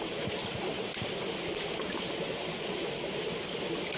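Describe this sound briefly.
Shallow stream trickling over rocks.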